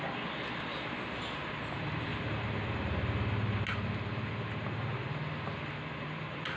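Pot of misua noodle soup simmering in a wok with a steady hiss, a low hum swelling and fading in the middle. A utensil clicks against the wok twice, about four seconds in and near the end.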